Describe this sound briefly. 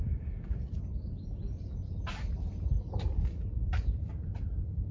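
Steady low rumble of wind on the microphone, with a scattered series of short clicks and taps.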